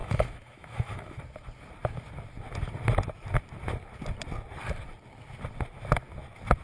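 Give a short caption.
Snowboard sliding down a packed-snow piste.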